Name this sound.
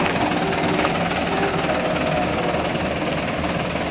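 truck engine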